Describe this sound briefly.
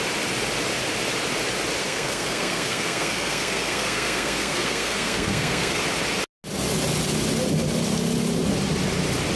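Heavy rain pouring down in a steady hiss.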